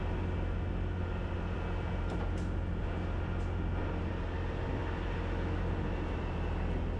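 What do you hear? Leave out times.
Heavy diesel engine of a wrecker running steadily at a constant speed.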